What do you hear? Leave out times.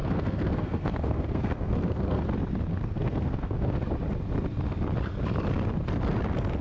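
Wind rushing over the microphone on a Can-Am Ryker Rally at about 50 mph.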